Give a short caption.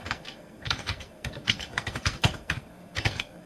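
Typing on a computer keyboard: irregular runs of key clicks.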